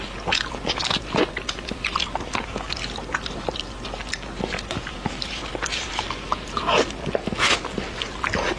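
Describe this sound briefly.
Close-miked eating sounds: wet biting, chewing and lip smacking on saucy braised chicken wings, with irregular sharp clicks and an occasional crunch.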